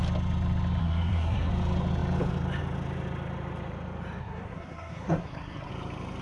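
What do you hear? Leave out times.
Bobcat 443 skid-steer loader's engine running steadily, heard from the operator's cab.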